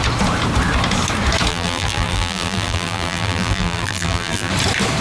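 Scattered small clicks and taps of a screwdriver and a metal plug-socket faceplate being handled while wiring the socket, the sharpest click about four and a half seconds in, over a low steady hum.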